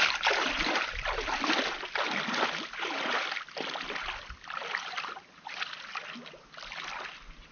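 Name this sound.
wading footsteps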